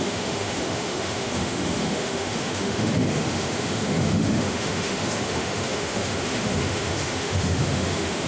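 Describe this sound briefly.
Heavy rain falling steadily in a torrential downpour.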